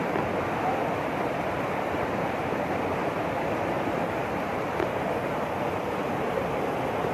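Steady rushing of a waterfall and the fast rocky stream below it, with a single brief click about four and a half seconds in.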